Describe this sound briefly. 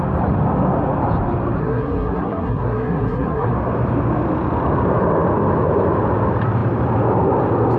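Outdoor city ambience: steady traffic noise with faint, indistinct voices.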